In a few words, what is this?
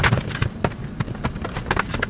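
laptop case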